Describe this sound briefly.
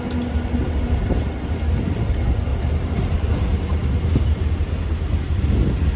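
Freight train passing.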